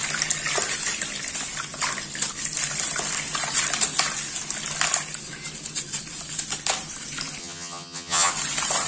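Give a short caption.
A block of dry red dirt crumbling in hands, with a steady stream of gritty crunches as crumbs and chunks drop and splash into a tub of water. A faint steady low hum runs underneath.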